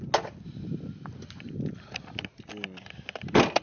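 Car keys jangling, with a run of small clicks and knocks, then one louder thud about three and a half seconds in.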